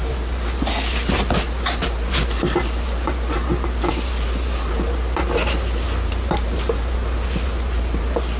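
A knife and a bamboo cutting board knocking and scraping as chopped herbs are pushed off the board into a bowl: scattered light clicks and knocks, the sharpest about five and a half seconds in, over a steady low hum.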